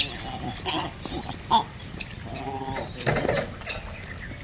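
Animal calls with a bleating quality, the clearest a bit past the middle, over scattered knocks and rustling.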